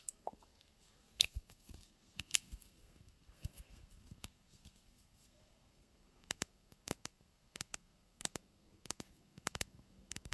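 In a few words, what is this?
ASMR clicks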